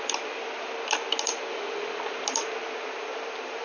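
Scattered clicks of a computer keyboard and mouse, about half a dozen in small clusters, over a faint steady hum.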